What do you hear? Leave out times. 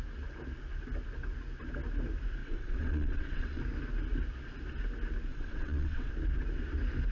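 Water sloshing along the hull of a small sailing boat under way, with a low, fluctuating rumble of wind on the microphone.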